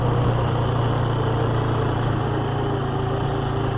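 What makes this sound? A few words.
quad engine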